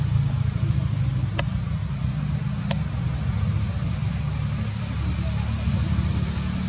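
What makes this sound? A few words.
background noise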